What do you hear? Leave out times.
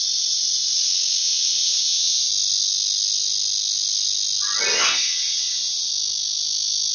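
Cicadas singing: a loud, steady, high-pitched buzz.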